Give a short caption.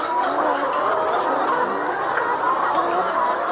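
A dense flock of caged brown laying hens calling all at once, many overlapping clucks in a continuous chorus.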